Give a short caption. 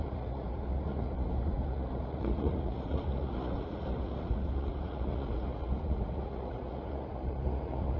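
Sea swell washing and breaking against the rock ledge, an even surging wash of water, with wind rumbling on the microphone.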